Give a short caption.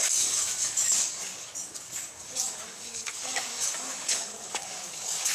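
Rapier blades striking and clicking against each other in irregular exchanges, with two flurries of rapid contacts, over a low murmur of onlookers' voices.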